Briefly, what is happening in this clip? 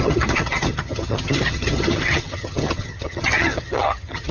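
A wild junglefowl rooster moving on dry leaf litter.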